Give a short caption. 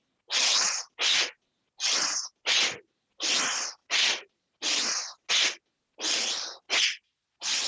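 A woman breathing forcefully and fast into the microphone in a pranayama lung exercise.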